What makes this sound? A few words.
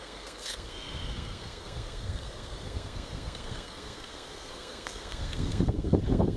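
wind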